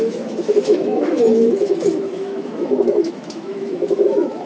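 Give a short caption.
Domestic pigeons cooing over and over, a run of low coos that follow one another through the whole stretch.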